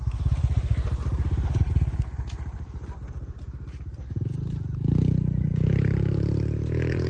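Small motorcycle engine running close by as it comes up and passes: a low pulsing note at first, then from about halfway a louder, steadier engine tone that drops away just before the end.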